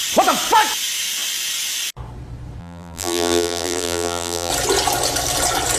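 Toilet flushing: a loud rush of water from about three seconds in. Earlier, about half a second in, two short chirp-like calls.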